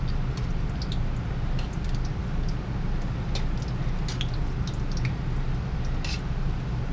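Pieces of biscuit dough deep-frying in hot oil in a steel wok, sizzling with frequent small crackles and pops over a steady low hum.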